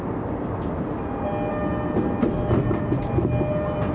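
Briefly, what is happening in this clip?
E131-series electric train running along the line, a steady rumble with occasional sharp clacks from the wheels and rails.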